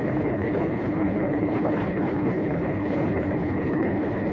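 Steady, loud machine hum with a constant low tone and a fainter high tone, unchanging throughout.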